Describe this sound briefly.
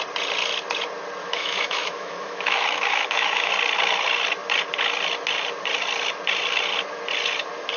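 A Shinto wood rasp filing the plastic of an ABS electrical box: repeated scratchy rasping strokes with short pauses between them.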